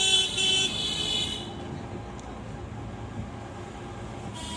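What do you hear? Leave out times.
Motor vehicle engine running through city streets.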